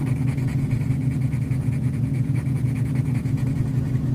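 Coloured pencil scratching softly on drawing paper as it shades in, over a steady low background hum.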